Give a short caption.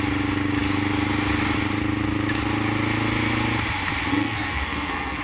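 Motorcycle engine at low road speed.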